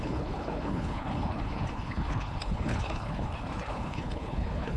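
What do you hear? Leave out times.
Riding noise of a Santa Cruz Hightower mountain bike on a dirt and grass trail: wind buffeting the rider-mounted action camera's microphone over the tyres rolling, with frequent small knocks and rattles from the bike.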